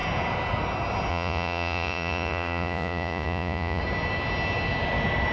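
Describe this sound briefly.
Gulfstream IV business jet taxiing, its two Rolls-Royce Tay turbofans at low taxi power, giving a steady high-pitched whine over a rumble.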